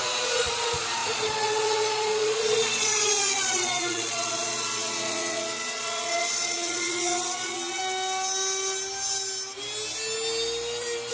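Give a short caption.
Makita trim router running and cutting a slot into a wooden board with a bit the owner calls dull.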